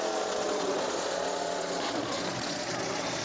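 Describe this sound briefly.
Lifted mud truck's engine revving hard over a loud steady roar.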